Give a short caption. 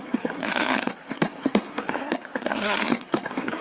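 Aerial fireworks display.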